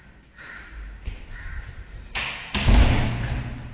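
A wooden interior door being handled and swung, with a loud thud about three seconds in that rings on in a bare room.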